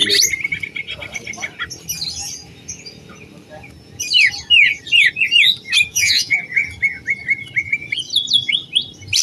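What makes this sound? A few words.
leafbird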